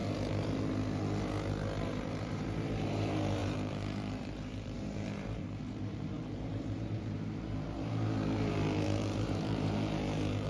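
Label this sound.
race car engine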